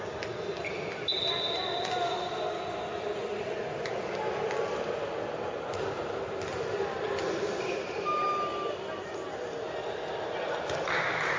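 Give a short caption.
Handball bouncing on a gym court during play, with voices shouting in a large echoing hall.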